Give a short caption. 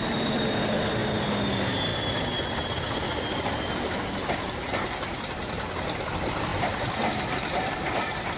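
English Electric Class 40 diesel locomotive D345 running past with its train.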